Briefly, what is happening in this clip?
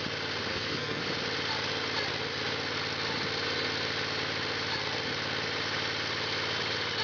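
Small engine of a remote-control mini loader running steadily and loudly, driving the hydraulics of an Augertorque 1200 post auger as it bores a hole into gravel ground.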